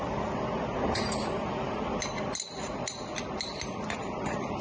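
A spoon tapping and clinking against a glass blender jar while milk powder is knocked into it. About a dozen light, irregular clinks with a faint glassy ring start about a second in.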